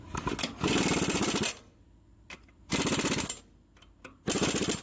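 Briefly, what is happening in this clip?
Ingersoll Rand Titanium air impact wrench hammering the rear-wheel bolts of a Massey Ferguson TO35 tight, working around the wheel.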